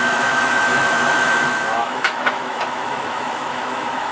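Steady rushing kitchen noise with a thin high whine, dropping a little about two seconds in. Right after, a ladle clicks sharply against the pot twice, then once more faintly.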